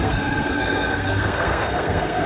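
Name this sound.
machinery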